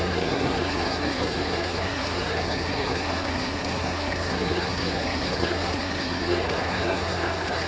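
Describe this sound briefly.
Truck-mounted borewell drilling rig's engine running steadily and loud.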